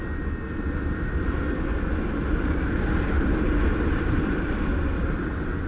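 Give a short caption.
Steady wind rushing and buffeting over the camera microphone of a paraglider in flight, a continuous low rumble with a hiss above it.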